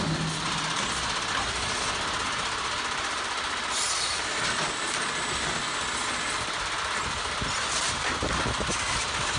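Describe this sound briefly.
Peterbilt garbage truck running while its automated side-loader arm lifts and tips wheeled garbage carts over the hopper.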